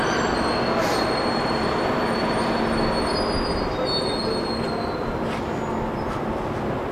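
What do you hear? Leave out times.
Budapest M4 metro train, an Alstom Metropolis, at the station platform: a steady rumble with a high whine and a low hum.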